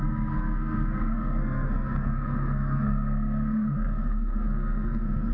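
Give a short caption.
BMW R1200C motorcycle's boxer-twin engine running steadily while riding at cruising speed.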